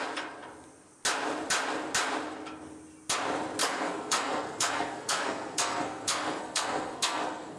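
Hammer striking a steel punch against a steel trailer ramp tab, a run of sharp metallic blows about two to three a second, each with a short ring, broken by two short pauses. The hammering is knocking the remains of a broken ramp tab off the trailer.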